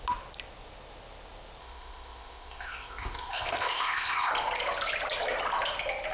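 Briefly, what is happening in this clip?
Water drops falling into still water.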